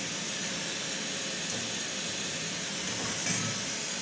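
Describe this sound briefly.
Steady, loud hiss of rushing air from a plasma CNC cutting rig with the cutting arc off.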